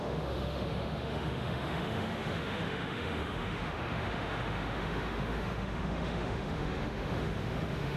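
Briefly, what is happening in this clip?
Lorries and vans driving past close by, engines and tyres running steadily.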